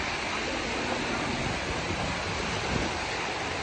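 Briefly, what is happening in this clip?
Small waves washing in over a flat sandy beach: a steady, even hiss of surf.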